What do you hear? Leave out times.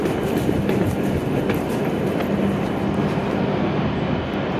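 Steady noise of E7 series Shinkansen trains at the platform, with a faint low equipment hum, as an E7 series train runs slowly in alongside the platform.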